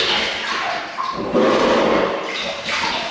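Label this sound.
plastering trowel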